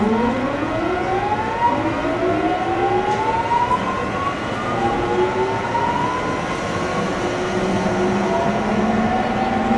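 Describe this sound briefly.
Mitsubishi GTO-thyristor VVVF inverter and traction motors of a 209 series 500-subseries electric train accelerating.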